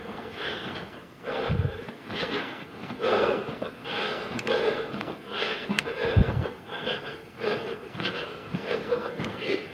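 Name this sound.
breathing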